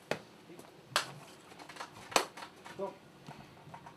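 A few sharp, isolated clicks, the three loudest about a second apart, over faint voices in a small room.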